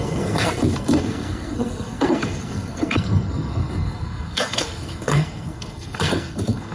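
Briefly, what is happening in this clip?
Skateboard clacking against deck boards: about eight sharp knocks.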